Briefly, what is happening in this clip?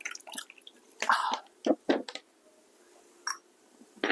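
Scattered small eating and drinking sounds: a drink poured from a small bottle into a glass, light clinks of glass, spoon and dishes, and chewing.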